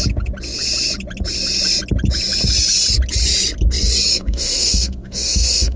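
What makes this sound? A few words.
barn owl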